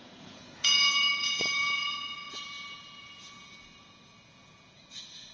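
Altar bell rung at the elevation of the chalice: a loud ring about a second in that dies away slowly over a few seconds, then a softer second ring near the end.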